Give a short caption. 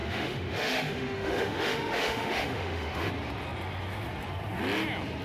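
Kraken monster truck's supercharged V8 engine revving hard, its pitch rising and falling again and again as the truck jumps and drives around the dirt course.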